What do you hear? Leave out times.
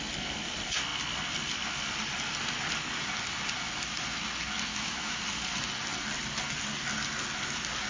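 N scale model freight train running on the layout track: a faint steady rolling hiss of small wheels and motor, which grows a little louder.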